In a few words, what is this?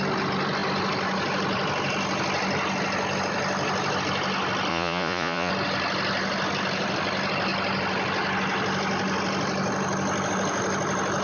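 diesel engine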